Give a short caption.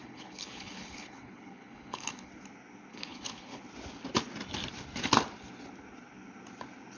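Cardboard box handled and opened: scattered scrapes, taps and clicks of card and the paper-wrapped fountain tubes inside.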